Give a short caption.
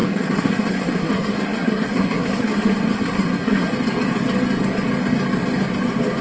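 An engine running steadily, a low, even drone that does not change.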